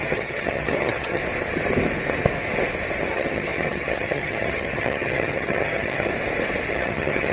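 Winda 'Silent Mode' ground fountain firework hissing steadily and fairly quietly as it sprays sparks, with a few faint crackles.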